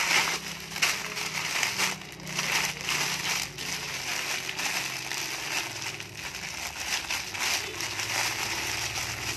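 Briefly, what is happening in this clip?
Plastic mailer packaging being handled and opened.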